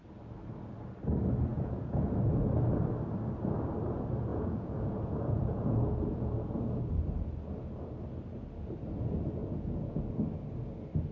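Thunder: a rumble builds, then a sharp clap about a second in, followed by a long low rumble that slowly fades, with one more brief crack near the end.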